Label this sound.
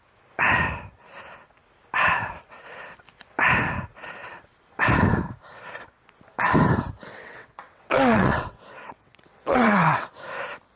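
breathing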